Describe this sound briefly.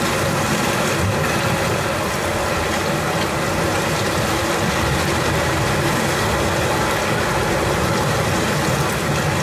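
Sea waves washing in over the shore rocks.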